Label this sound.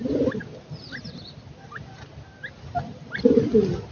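grey francolin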